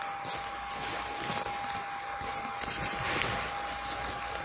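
Plastic rain poncho rustling and crinkling in scattered bursts close to the microphone, over a steady thin tone.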